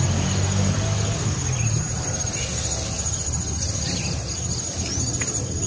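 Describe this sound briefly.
Insects chirring steadily in a continuous high, fast-pulsing trill, over a low rumble.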